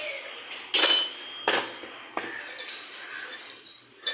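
Metal striking metal four times in a workshop. The first clank, about a second in, is the loudest and rings briefly. Sharper knocks follow, the last near the end.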